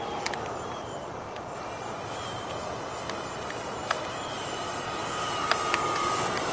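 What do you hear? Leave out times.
Radio-controlled Hangar 9 P-47 Thunderbolt model airplane in flight.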